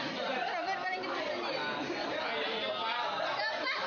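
Several people talking at once in a room: steady, overlapping chatter with no single voice standing out.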